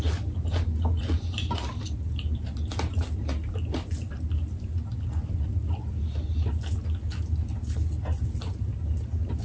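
Close-miked eating sounds: chewing and wet mouth clicks and smacks, mixed with the small sounds of fingers working rice and beef rendang on plates, over a steady low hum.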